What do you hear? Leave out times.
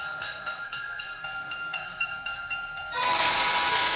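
Lead locomotive 573's horn sounding a chord, growing louder as the train approaches.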